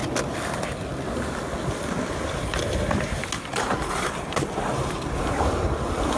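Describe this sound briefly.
Skateboard wheels rolling over concrete, with many sharp pops, board clacks and landings as tricks are tried on a metal handrail.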